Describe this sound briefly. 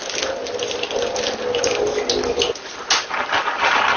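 Chocolate whipped cream squeezed out of a piping bag: a wet, hissing squelch with many small pops and crackles.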